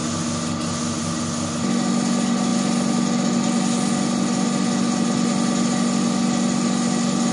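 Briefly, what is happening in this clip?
Gravity-feed spray gun hissing as it sprays two-pack paint, over a steady machine hum.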